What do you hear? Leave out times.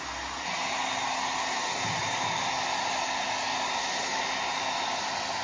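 Small handheld hair dryer blowing steadily, a continuous whooshing hiss with a faint hum.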